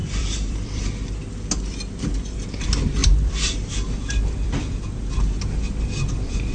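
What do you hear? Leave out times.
Irregular metal clicks and knocks of a rear disc brake caliper being worked by hand back into place over the rotor.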